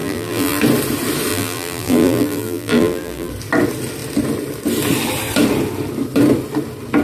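A spatula stirring shrimp and petai beans in a nonstick wok over a steady sizzle of frying, with a scrape against the pan about once a second.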